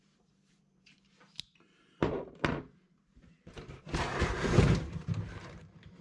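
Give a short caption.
Cardboard box and plastic packaging being handled: irregular knocks, thumps and scrapes of cardboard.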